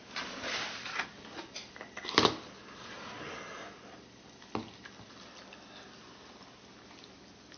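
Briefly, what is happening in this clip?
Cinnamon Toast Crunch being handled: its plastic inner bag crinkling and the dry cereal squares clattering into a plastic bowl.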